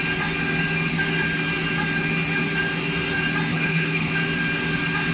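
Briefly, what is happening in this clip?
CNC milling machine with a 1.5 kW high-speed spindle cutting a metal block under coolant mist. It makes a steady machine hum with several held tones.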